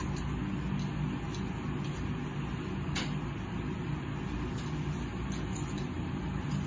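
Ford flathead V8 with triple carburettors idling steadily, running for the first time in over a decade.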